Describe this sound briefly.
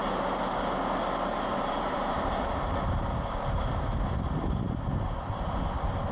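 Volvo L350F wheel loader's D16 diesel engine running steadily at idle.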